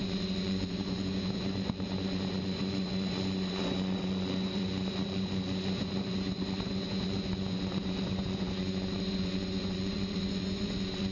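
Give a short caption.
RC quadcopter's electric motors and propellers heard from the GoPro mounted on it: a loud, steady hum with a high whine.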